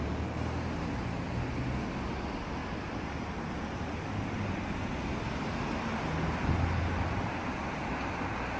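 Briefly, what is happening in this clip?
Street traffic.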